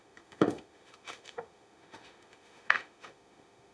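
Small hard objects handled on a glass craft mat: a plastic glue bottle and paper knocking and tapping against the glass. There are a few sharp knocks, the loudest about half a second in and another just before three seconds, with softer taps between.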